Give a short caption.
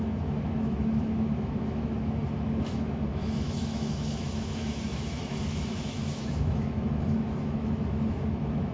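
A steady low machine hum.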